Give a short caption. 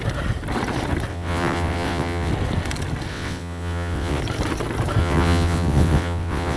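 Mountain bike coasting fast down a dirt trail: tyre noise on loose dirt and leaves, with many small rattles and knocks over bumps, and wind rumbling on the microphone.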